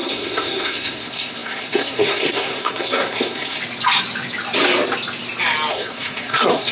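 Small water splashes and drips in a shallow water dish as a snake strikes at and grabs a live fish, with a few sharp splashes in the second half, the loudest near the end.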